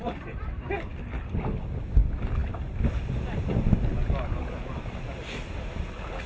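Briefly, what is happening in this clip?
Wind buffeting the microphone aboard a boat over a steady low rumble, with people's voices calling out briefly now and then.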